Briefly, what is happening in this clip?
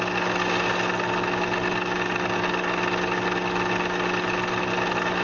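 Rose engine lathe at work.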